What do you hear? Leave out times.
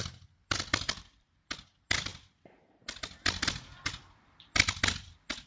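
Fireworks rockets going off.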